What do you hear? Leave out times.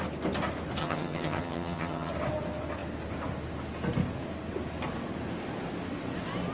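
A San Francisco cable car being turned on its turntable.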